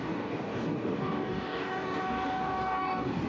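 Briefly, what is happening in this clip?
Passenger coaches of a train rolling past with a steady rumble and the clatter of wheels over rail joints.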